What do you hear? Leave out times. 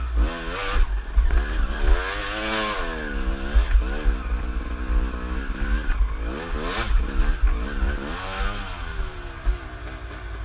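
Dirt bike engine revving up and down over and over as it climbs a steep rocky trail, with knocks and clatter mixed in and wind rumbling on the microphone.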